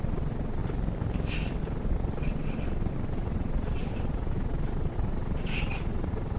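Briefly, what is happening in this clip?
Steady low background hum, with a few faint, brief clicks of eggshell halves as an egg is separated by hand.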